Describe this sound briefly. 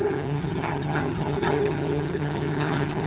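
Hitachi hydraulic excavator's diesel engine working under load with a steady whine as it lifts and swings a bucket of soil.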